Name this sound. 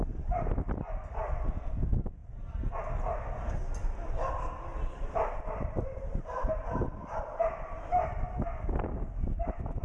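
dog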